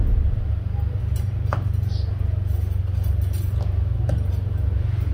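Tarot cards handled and shuffled by hand, with scattered light clicks and metallic clinks from bangle bracelets, over a steady low rumble.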